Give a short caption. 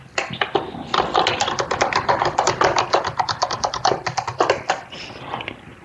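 Computer keyboard typing.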